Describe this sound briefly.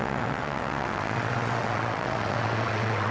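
Steady low mechanical hum over a wide background hiss, like an engine or machinery running nearby.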